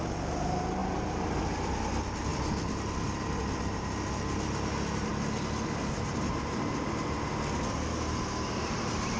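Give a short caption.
Go-kart running flat out on a lap, heard from on board: a continuous motor and drive noise whose pitch rises and falls with speed through the corners.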